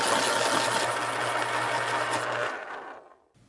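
A small machine's fast, steady mechanical rattle over a low motor hum, fading out about two and a half seconds in.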